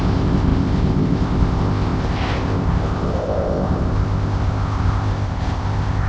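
Car driving along a mountain highway: steady road and wind noise, with a short faint tone about halfway through.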